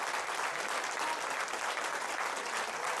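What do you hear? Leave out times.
Audience applauding.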